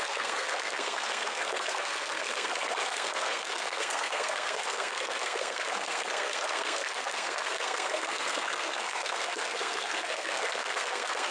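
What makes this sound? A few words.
aquarium water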